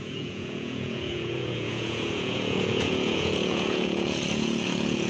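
A motor vehicle engine passing on the road, growing steadily louder toward the end.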